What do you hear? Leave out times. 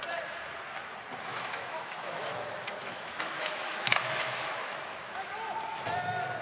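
Ice hockey play: skate blades scraping the ice, with many sharp clacks of sticks and puck scattered throughout, and brief shouts from players.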